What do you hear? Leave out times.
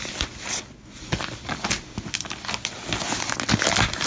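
Plastic shrink wrap on a 12-inch vinyl LP jacket being torn and crinkled off by hand: scattered crackles that build into dense, sharp crinkling.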